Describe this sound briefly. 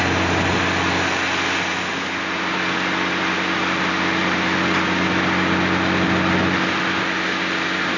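John Deere tractor's diesel engine running steadily, driving the HiSpec slurry tanker's pump while slurry is moved through a hose, with a constant rushing whir over the engine's hum.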